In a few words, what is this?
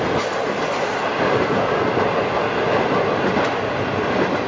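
passenger train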